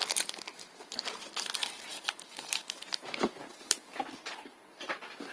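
Plastic granola bar wrapper crinkling as it is handled, a scatter of irregular, fairly quiet crackles.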